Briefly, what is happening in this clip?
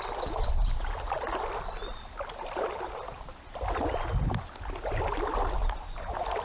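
Wading through shallow river water.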